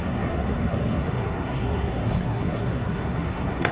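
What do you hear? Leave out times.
Steady low outdoor rumble with a few faint high calls.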